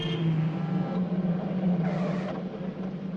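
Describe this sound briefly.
Street traffic: motor vehicles and motorbikes running and passing, over a steady low hum.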